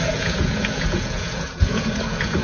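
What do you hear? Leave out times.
Wooden spoon stirring snake gourd pieces in coconut milk in a pan, a soft liquid sloshing with a few sharp knocks of the spoon on the pan.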